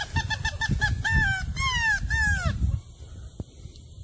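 A man imitating a bird by mouth with goose-like honking calls: a quick run of short notes, about six a second, then three longer calls that fall in pitch, stopping about three seconds in.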